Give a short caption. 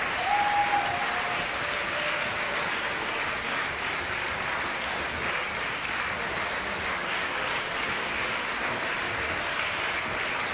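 Concert-hall audience applauding steadily.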